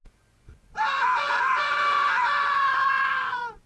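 A short click, then a person's high-pitched scream held for nearly three seconds, wavering a little at first and then steady, cut off just before the end.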